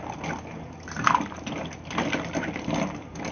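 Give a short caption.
Green mussels and ice cubes stirred by hand in ice water in a stainless steel bowl: shells and ice clink against each other and the bowl while the water sloshes, in irregular bursts.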